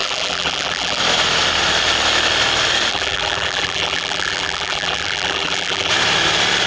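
Reciprocating saw fitted with a wood-cutting blade, running steadily with a fast, even rattle as it cuts through steel exhaust pipe.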